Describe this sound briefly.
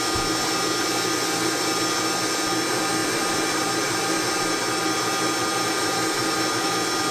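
Kenwood stand mixer running steadily, its motor whining as the whisk beats a white foamy mixture in the stainless steel bowl.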